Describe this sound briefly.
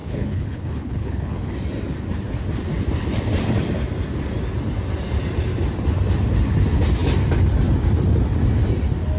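Double-stack intermodal freight cars of a BNSF train rolling past close by: a steady heavy rumble of steel wheels on rail, with irregular clacks as the wheels cross rail joints.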